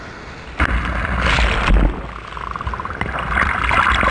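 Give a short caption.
Ocean surf washing up a sandy beach: a rushing wash of water that swells and falls.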